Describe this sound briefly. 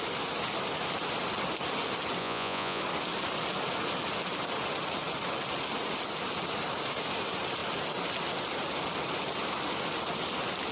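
Steady rain falling on tree foliage: an even, unbroken hiss of drops on leaves.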